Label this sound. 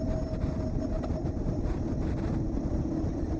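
wind noise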